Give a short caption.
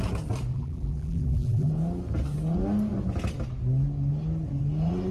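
Car engine running steadily.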